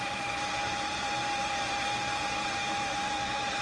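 Steady hiss of steam from a standing narrow-gauge steam locomotive, with a constant whistling tone running through it.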